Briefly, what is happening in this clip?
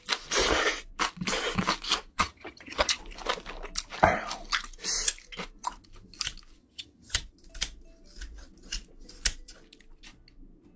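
Close-miked eating sounds of a person chewing spicy seafood: a dense stream of short wet chewing clicks, pausing briefly.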